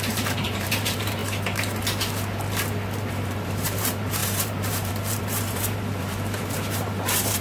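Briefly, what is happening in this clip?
Crepe paper rustling and crinkling in short irregular crackles as hands fluff and shape the petals of a paper flower, over a steady low hum.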